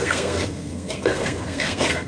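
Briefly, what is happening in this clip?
Metal spoon scraping and clinking against a metal pot while stirring chicken livers frying in masala.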